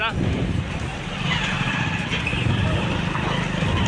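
Motorcycle engine running steadily with wind and road noise while riding, heard from the bike itself as a low, even rumble.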